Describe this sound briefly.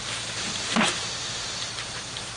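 Camping gear being handled and unloaded from a car's open tailgate: scattered knocks, clicks and rustles.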